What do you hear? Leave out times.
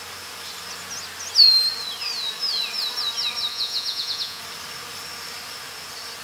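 A steady chorus of insects in the grass with bird whistles over it.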